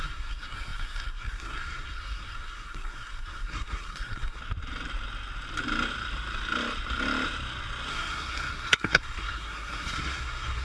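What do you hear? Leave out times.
Enduro dirt bike engine running steadily as the bike rides a rough trail, with rattling, clattering and knocks from the bike.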